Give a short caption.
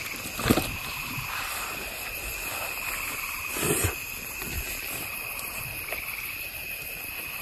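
A steady, faint, high insect chorus at night, with scattered short clicks and knocks over it.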